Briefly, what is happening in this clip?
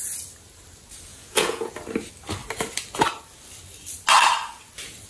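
Small plastic containers clinking and rattling as they are handled, opened and emptied over a glass bowl of slime, with glitter and sequins scattering onto it. The bursts come irregularly.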